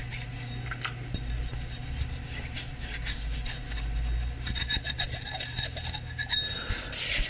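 Repeated rubbing and scrubbing strokes, like cleaning with a cloth or brush, with a few light clicks and a low steady hum beneath.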